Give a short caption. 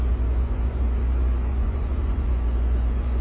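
Steady low drone with a faint hum from an unseen machine, unchanging throughout.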